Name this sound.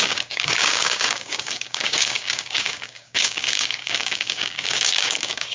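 wrapping paper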